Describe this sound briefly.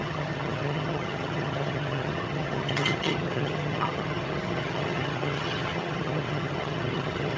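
Steady low hum of the rolled ice cream machine's refrigeration unit.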